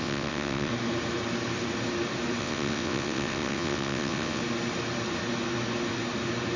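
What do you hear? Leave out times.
Hot air rework station blowing a steady hiss of hot air with a low hum beneath it, heating the motherboard to lift off a shorted MOSFET.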